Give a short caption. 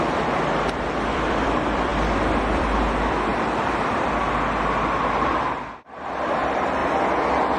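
Heavy diesel trucks driving past on a highway, a steady rush of engine drone and tyre noise.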